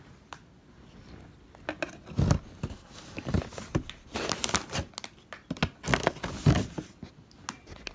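Cardboard box being cut and torn open by hand: quiet at first, then short, scattered tearing, scraping and crinkling noises from about two seconds in.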